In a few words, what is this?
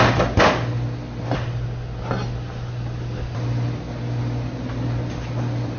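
knife chopping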